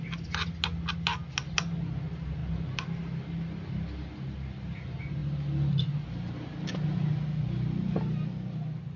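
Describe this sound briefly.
Small metal spatula clicking and scraping against a miniature aluminium wok while stirring garlic, onion and meat.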